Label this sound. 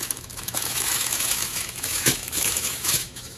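plastic packaging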